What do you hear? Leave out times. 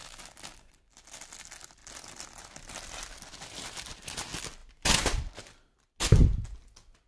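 Thin plastic packaging crinkling as a bag of socks is opened and handled.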